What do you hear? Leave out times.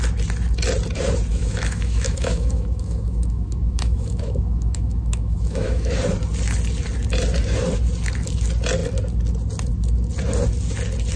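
Hands squeezing, crushing and letting fall handfuls of small cut pieces of green and white bar soap.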